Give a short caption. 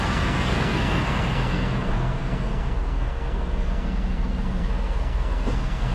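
John Deere 5100M tractor's diesel engine running steadily while moving slowly.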